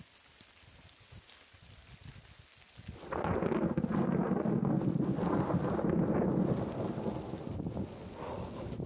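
Close thunderclap: a loud rumble starts suddenly about three seconds in, stays at its peak for about three seconds, then eases off as it rolls on.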